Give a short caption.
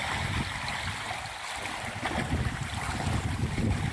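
Sea waves washing against rocks with wind gusting on the microphone, coming in irregular low surges over a steady rush of water.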